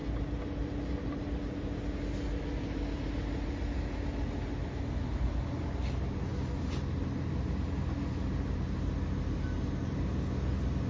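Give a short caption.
Scania R tractor unit's diesel engine idling steadily, with a few light clicks from parts being handled.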